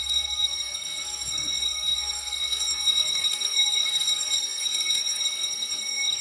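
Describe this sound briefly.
Building fire alarm sounder ringing continuously on one steady tone, set off by a smoke detector in alarm during a test.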